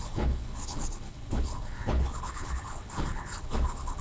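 Stylus strokes on a drawing tablet: a series of short scratches and taps, about two a second and irregular, as working on the screen is rubbed out and rewritten.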